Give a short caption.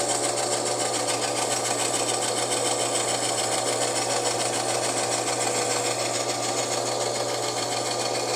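Diamond Elite glass bandsaw running with a steady motor hum while its thin diamond blade grinds through a sheet of art glass.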